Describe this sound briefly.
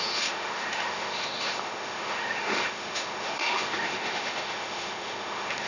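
Brown bear cub's claws and paws clicking and tapping irregularly on a tiled floor.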